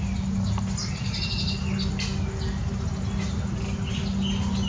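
Weaver birds chirping: scattered short high chirps and buzzy chatter, with a short downward-sliding note near the end, over a steady low hum.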